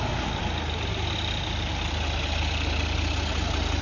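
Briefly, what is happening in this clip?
Two diesel tractor engines, a Fiat (New Holland) 480 and a Ghazi 65, running hard under load while chained back to back in a tug-of-war pull.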